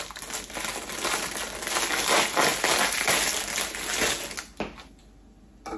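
Crinkly wrapping being handled and crumpled: a dense crackle that stops about four and a half seconds in, followed by a few light knocks.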